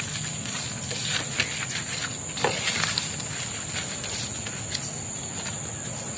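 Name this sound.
leaf handling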